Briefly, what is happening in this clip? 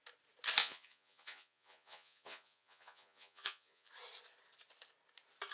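Pencil lead scraping across plywood in three long strokes, as circles are drawn with a tape measure swung from a nail pivot. Scattered sharp clicks and taps of handling come in between.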